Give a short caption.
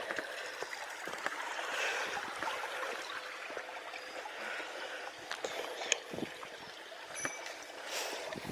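Small woodland stream babbling and trickling steadily, with scattered light clicks.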